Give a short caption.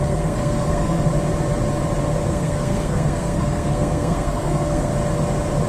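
Steady hum of machinery running at an industrial boiler: a constant mid-pitched tone over a low rumble and a hiss of air, unchanging throughout.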